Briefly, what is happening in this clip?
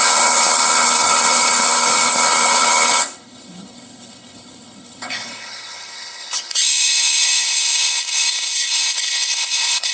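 AC TIG welding arc on thin aluminum buzzing as tack welds are laid.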